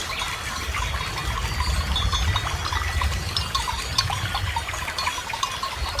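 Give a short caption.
Cattle bells on grazing cows tinkling irregularly over a low rumble of wind on the microphone.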